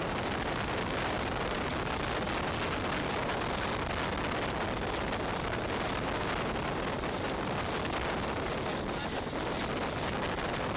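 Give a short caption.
A boat's engine running steadily under way, so loud that the recording overloads, mixed with wind buffeting the microphone.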